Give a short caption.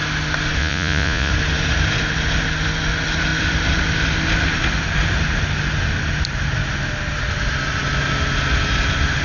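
Kawasaki Zephyr's air-cooled inline-four engine running at a steady cruising speed, heard from on board over wind and road rush.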